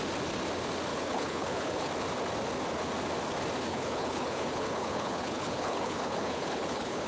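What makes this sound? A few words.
vehicle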